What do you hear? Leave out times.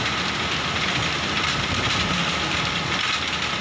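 Steady rumble and rush of a moving vehicle, heard from inside at an open window, with air rushing past.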